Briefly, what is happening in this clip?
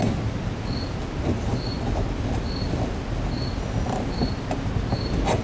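Handling noises as a metal butt cap is twisted and pressed onto a hunting knife's rubber handle.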